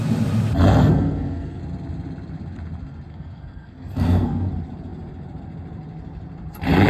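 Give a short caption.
Chevrolet Silverado pickup's engine revving and accelerating as it drives around, the pitch rising and falling several times.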